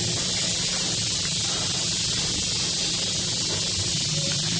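Khoya gulab jamun dough balls deep-frying in oil over a low flame, the oil sizzling with a steady, even hiss.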